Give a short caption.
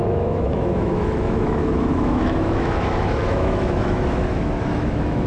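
Ford Mustang 5.0 V8 engine, the S197 with a manual gearbox running on E85, at full throttle in a roll race. Its pitch climbs in each gear and is broken by several gear changes, over heavy wind and road noise.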